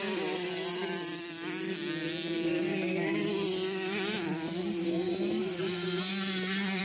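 Several dirt bike engines running at once, their pitches rising and falling as they rev, over a steadier engine note underneath.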